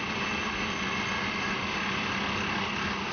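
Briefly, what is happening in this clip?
Furukawa FRD HCR910 hydraulic crawler drill's rock drill hammering steadily as it bores into rock, over the rig's engine running.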